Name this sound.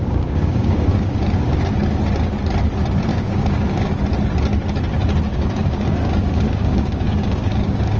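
car engine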